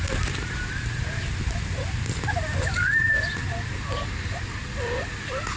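Meerkats giving faint, soft chirping contact calls in quick repeated peeps, with one higher rising call about three seconds in.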